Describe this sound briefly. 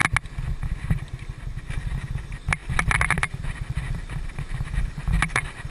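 Mountain bike being ridden, heard from a helmet camera: a low steady rumble of wind and tyres on the microphone, broken by sharp clicks and clatters from the bike over bumps.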